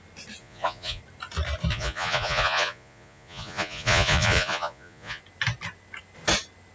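Typing on a computer keyboard: two quick runs of keystrokes, then a few single key clicks, one of them sharper and louder near the end.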